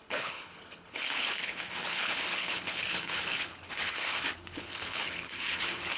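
Clear plastic bag crinkling as it is handled and pulled open, starting about half a second in, with sharper crackles near the end.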